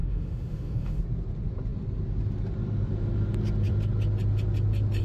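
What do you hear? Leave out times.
Low, steady road rumble of moving vehicles, with a new Farmtrac 60 tractor's engine among them.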